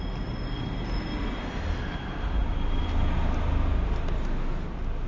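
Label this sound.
background noise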